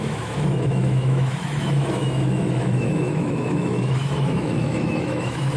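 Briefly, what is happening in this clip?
Corded electric drill running continuously, spinning a mortise cutter in a lock-fitting jig into the edge of a wooden door. A steady motor whine runs throughout while a lower hum swells and dips as the cutter bites into the wood.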